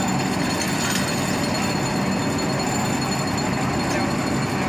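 Crane-rigged pile-installation machinery working steel kingpost piles, giving a loud, steady mechanical din without a break.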